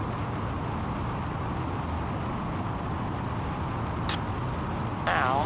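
Light aircraft's piston engine and propeller droning steadily at cruise power of about 2,500 RPM, mixed with airflow noise. There is a brief click about four seconds in, and a voice starts near the end.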